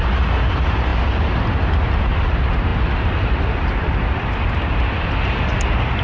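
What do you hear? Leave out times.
Steady outdoor background noise: a constant low rumble with an even hiss above it and no meowing.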